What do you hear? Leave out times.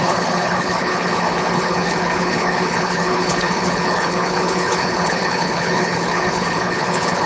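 ALTCK36A slant-bed CNC lathe turning a long metal shaft: the spindle and cutting tool run steadily, a constant machine noise with a hum, a few steady high tones and scattered light ticks.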